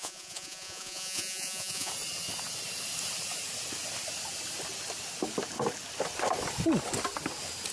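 Steady rushing of a jungle stream's flowing water. In the second half, sharp knocks and short voice-like sounds rise over it.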